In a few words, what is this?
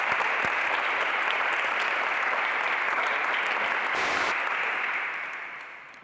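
applause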